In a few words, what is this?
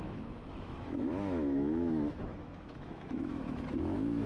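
motorcycle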